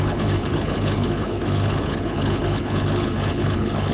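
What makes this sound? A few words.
hum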